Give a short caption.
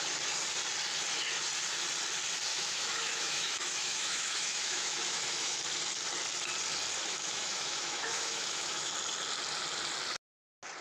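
Meat and potato curry sizzling in hot oil in a black kadai, stirred with a metal ladle, with a couple of light ladle clicks against the pan.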